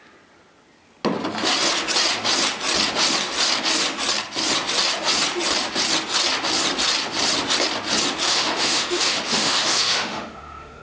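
A body file rasped back and forth across the steel panel of a Holden HQ door, about four quick strokes a second, starting about half a second in and stopping near the end. The file finish shows up how the low spots have been raised.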